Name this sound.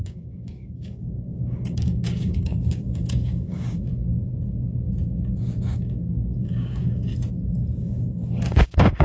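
knock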